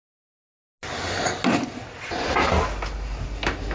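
After a second of dead silence, a few faint handling sounds on a workbench: three short knocks or clicks about a second apart, the first the loudest.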